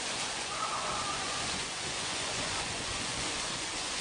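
Mountain stream pouring through a rocky cascade in whitewater, a steady rush of water close by.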